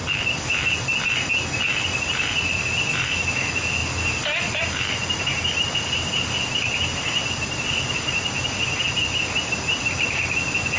茅埔坑溼地, 南投縣埔里鎮桃米里 - Frogs chirping
Frogs chirping, Insects sounds, Dogs barking, Wetland
Zoom H2n MS+ XY
Puli Township, 桃米巷11-3號